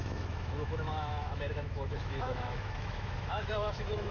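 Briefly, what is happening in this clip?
Motorcycle engine of a sidecar tricycle running steadily while the vehicle is under way, a continuous low hum, with people talking over it.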